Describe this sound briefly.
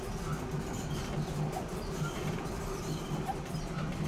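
BN GTL8 articulated electric tram running along its track, heard from inside the driver's cab: a steady low hum with wheel and rail noise and light scattered ticks.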